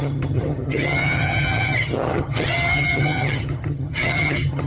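Pen-type electric precision screwdriver whining in four short runs, each starting and stopping abruptly, as it backs out the small screws from a smartphone's inner frame.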